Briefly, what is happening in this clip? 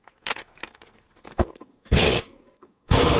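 MIG welder laying a series of quick tack welds on steel channel.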